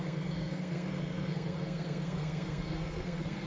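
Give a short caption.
Steady hum of a DJI Phantom quadcopter's motors and propellers, picked up by the GoPro Hero 4 camera mounted on the drone itself.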